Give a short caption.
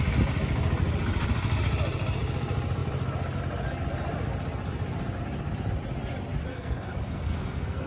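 Motorcycle taxi engines running close by, a steady low rumble, with voices in the background.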